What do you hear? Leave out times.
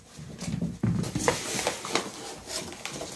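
Bracco Italiano puppy scuffling and playing with a cardboard box and a ball.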